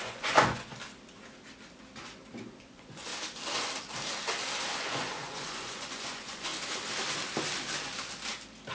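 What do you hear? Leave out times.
Cardboard lens box being opened by hand: flaps scraping, rubbing and tapping.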